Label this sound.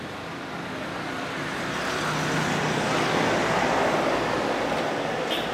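traffic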